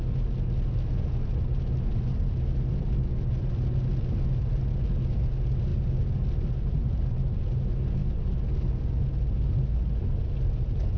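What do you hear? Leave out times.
Steady drone of a car cabin at highway speed on a wet road: engine hum and tyre noise, strongest low down, with no change through the stretch.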